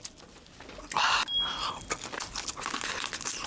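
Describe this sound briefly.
Close-miked eating of spicy seafood (shrimp and lobster).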